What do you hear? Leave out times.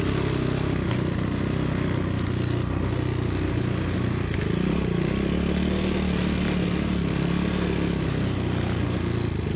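250 cc enduro motorcycle's single-cylinder engine running under load while riding through snow, its revs rising and falling, held in first gear because the gear shift lever is broken.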